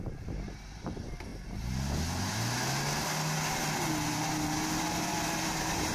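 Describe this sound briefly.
Opel Frontera's engine revving up and falling back repeatedly as the 4x4 works through deep mud and water, with the spinning wheels churning mud.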